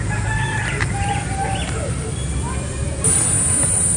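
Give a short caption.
Chickens calling faintly, with short clucks and crowing sounds.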